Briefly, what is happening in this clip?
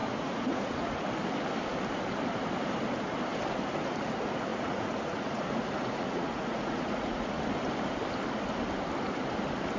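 Shallow, fast-flowing river rushing over rocks in rapids: a steady, unbroken rush of water.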